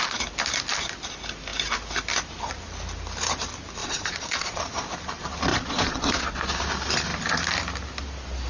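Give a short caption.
A knife scraping around the inside wall of a small glazed ceramic pot and through gritty granular soil and roots to loosen a spider plant's root ball.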